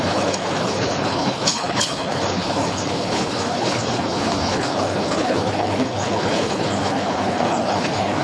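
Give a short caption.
Vintage electric trams running on steel rails: wheels rumbling and clicking over the rail joints, with a steady motor hum.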